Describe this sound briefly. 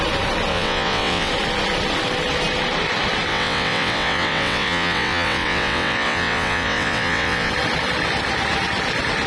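Band sawmill running, its blade cutting lengthwise through a bayur (wadang) log: a steady, even machine noise with no breaks.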